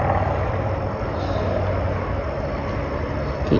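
Steady outdoor background ambience: a low, even rumble with faint high chirps repeating a few times a second.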